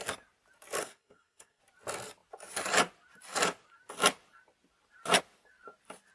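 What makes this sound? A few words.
paint scraper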